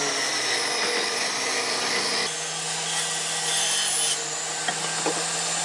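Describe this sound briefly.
Bandsaw running and cutting curved ends through pine boards.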